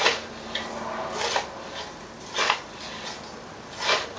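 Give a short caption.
Hand scythe swishing through grass, about eight strokes at a steady pace, each a short swish of the blade cutting stems.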